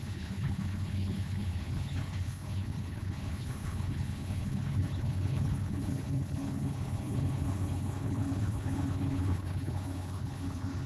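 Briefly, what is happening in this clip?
Union Pacific coal train's hopper cars rolling past, the wheels clicking over the rail joints.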